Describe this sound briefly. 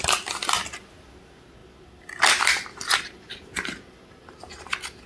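Thin plastic wrapper and film seal of a Kinder Joy-style chocolate egg pack being peeled and torn open by hand, in short crinkling, tearing bursts with pauses between them.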